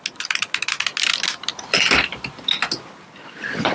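Plastic Rubik's Cube being twisted quickly by hand: a fast run of sharp clicks that thins out after about two seconds. A louder, duller knock comes about halfway through and another just before the end.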